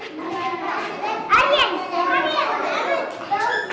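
Many young children talking and calling out at once, their voices overlapping, with a louder high-pitched child's cry about one and a half seconds in.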